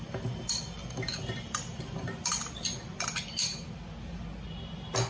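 A metal spoon clinking and scraping against a glass bowl and a steel mixer-grinder jar as chopped amla is spooned into the jar: a quick string of light clinks and taps through the first few seconds, then a couple more near the end.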